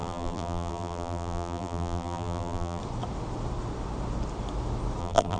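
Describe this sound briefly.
Steady low rumble.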